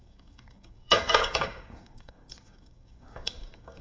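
Water spritzed from a spray bottle into a still-hot nonstick frying pan to keep the residue from drying and sticking. About a second in there is one brief hiss that fades out over most of a second, with scattered small ticks around it.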